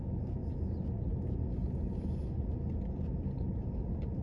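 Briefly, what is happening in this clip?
Steady low rumble inside a parked car with its engine running, with a few faint clicks of a fork in a plastic salad container and quiet chewing.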